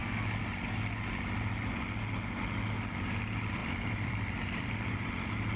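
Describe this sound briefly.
Boat engine running steadily at speed, a loud low drone with an even pulse, over the rush of water and wind along the hull.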